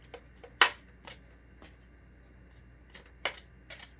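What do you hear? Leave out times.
Spatula working cold frosting into a plastic cake stencil: irregular small clicks and scrapes of the blade against the plastic, with a few sharper taps standing out.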